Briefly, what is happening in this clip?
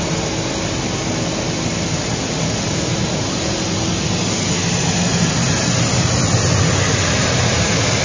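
Industrial microwave tunnel dryer running: a steady low mechanical hum with a hiss of air from its fans.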